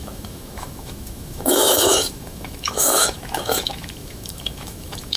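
A person eating spicy cheese tteokbokki with chopsticks: two loud slurps, about two and three seconds in, with quieter chewing and mouth sounds between.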